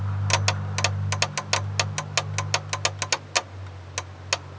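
Relay in a 2000 Ford F250 Super Duty clicking on and off rapidly and irregularly, about six clicks a second, thinning out near the end, as the number 4 fuse is wiggled in its socket. The fuse socket has a short, so the dome light circuit makes and breaks.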